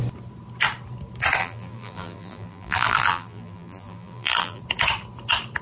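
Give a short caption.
Metal magnetic levitation capsule fidget toy: its metal halves snapping and clicking together in a string of sharp, irregular clicks.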